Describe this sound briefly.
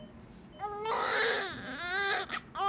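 Newborn baby crying.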